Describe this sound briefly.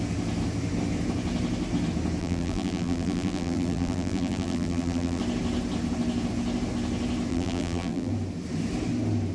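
1987 Chevrolet square-body pickup's throttle-body-injected engine running steadily with a slight miss, which the owner puts down to the injectors still flooding.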